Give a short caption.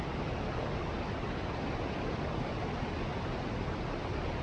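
Fast water rushing over rocks in a creek's rapids and down a waterfall: a steady, even rushing noise with no break.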